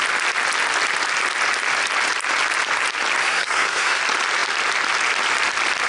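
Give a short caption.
A crowd applauding steadily, many hands clapping together.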